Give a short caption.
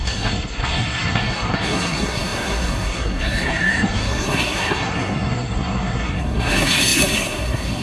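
Tank cars of a Union Pacific freight train rolling past close by, their steel wheels rumbling and clacking over the rails.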